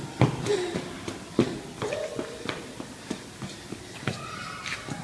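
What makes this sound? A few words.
footsteps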